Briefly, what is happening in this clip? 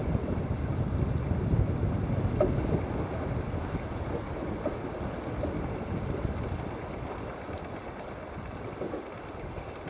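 Wind buffeting the microphone and water rushing along the hull of a J/111 sailing yacht under sail.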